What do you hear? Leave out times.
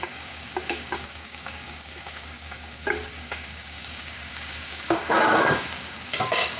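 Pork chicharrón frying in its rendered fat in a metal pot, sizzling as chopped onion, green pepper and tomato are tipped in and stirred with a wooden spoon.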